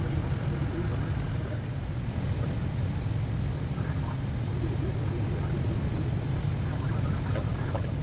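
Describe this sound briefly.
Steady low rumble of cockpit noise on an aircraft descending on approach, from airflow and engines.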